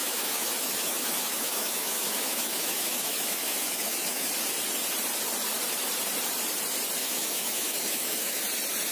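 Waterfall rushing steadily: a loud, even hiss of falling water with no lulls.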